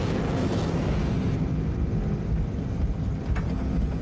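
Jet airliner engines at high takeoff power, a steady rushing noise with deep rumble as the Boeing 737 accelerates along the runway.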